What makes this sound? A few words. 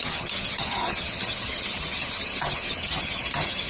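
frying food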